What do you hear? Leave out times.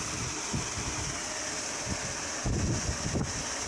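FUTI 2 HP paddle-wheel aerator running, its electric motor and gearbox humming steadily while the paddle wheel churns and splashes the pond water into a hissing spray.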